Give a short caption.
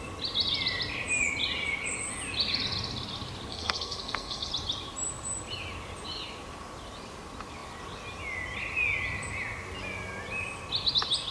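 Woodland songbirds singing in four bouts of quick, varied warbling phrases and trills, with short pauses between bouts. A faint steady tone runs underneath.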